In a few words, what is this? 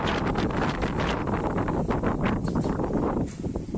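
wind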